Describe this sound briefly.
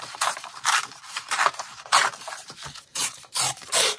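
Sheet of printed patterned paper, a little heavier than copy paper, handled, rubbed flat and torn by hand.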